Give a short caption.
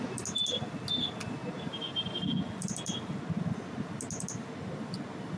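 Computer mouse clicking.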